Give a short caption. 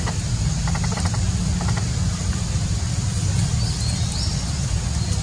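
Outdoor ambience: a steady low rumble under a constant high insect hum.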